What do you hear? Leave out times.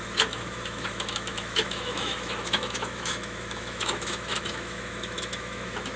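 JCB 3DX backhoe loader's diesel engine running steadily as the backhoe bucket digs through rocky soil. Scattered sharp knocks and clanks of stones against the bucket break in.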